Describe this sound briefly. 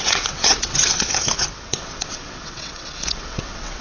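Small plastic parts from a Kinder Surprise toy capsule and its folded paper leaflet handled by hand: irregular bursts of paper crinkling and rustling with sharp little plastic clicks.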